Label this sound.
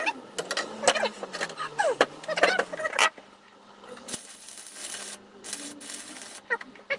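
welder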